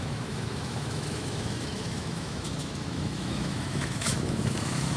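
Street traffic: a steady low rumble of vehicle engines on the road, with a brief hiss about four seconds in.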